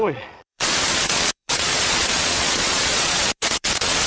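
Loud TV static hiss, used as a glitch end-screen effect, cut by a brief silent dropout about a second in and two more near the end. Just before it, a voice goes 'ooh' with a rising and falling pitch.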